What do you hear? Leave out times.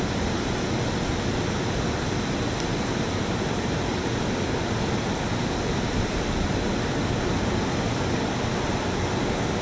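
Steady rushing noise at an even level, with no distinct events and no swell or change.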